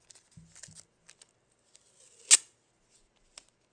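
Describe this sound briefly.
Masking tape being handled, pulled off the roll and torn by hand.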